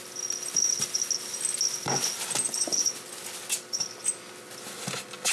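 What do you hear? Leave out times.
Ferrets play-fighting and scrambling in a cardboard box of shredded-paper bedding. The paper rustles and the box takes scattered knocks.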